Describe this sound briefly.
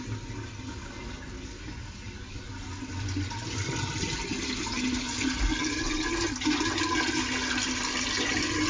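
Water from a just-unblocked kitchen sink draining away fast, running down the waste pipe into a floor drain.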